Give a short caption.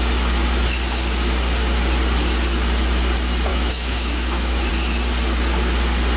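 Automated tube-bending and assembly machinery running: a steady machine hum with short hisses of air from pneumatic cylinders and valves as the stations cycle.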